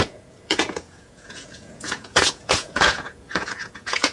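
Tarot cards being handled: shuffled and laid down one by one on a table, giving several short, sharp card snaps and taps, the loudest about three seconds in.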